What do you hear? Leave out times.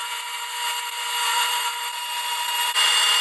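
Wood lathe running with a steady motor whine while a hand turning tool cuts a small spinning piece of wood with a hiss.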